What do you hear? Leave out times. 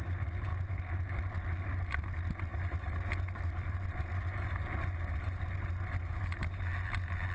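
Steady rumble of wind buffeting and knobby rear tyre rolling over a gravel track, picked up by an action camera mounted on a mountain bike's seatpost.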